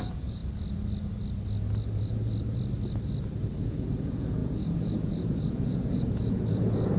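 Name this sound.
insect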